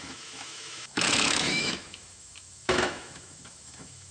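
Powered wrench running in one burst of about three-quarters of a second, undoing a seatbelt anchor bolt, followed near three seconds by a short sharp clack.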